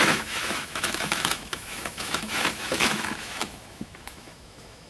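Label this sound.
cloth wiping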